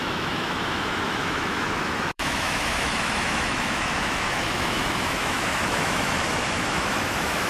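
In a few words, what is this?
waterfall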